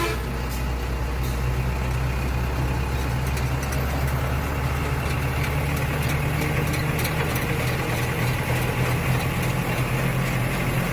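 Truck engine running with a steady low drone, heard from inside the cab while driving.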